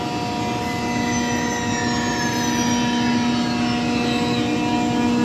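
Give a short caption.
Deutsche Bahn ICE 3 high-speed electric train pulling away slowly, its electrical equipment humming as a steady chord of tones.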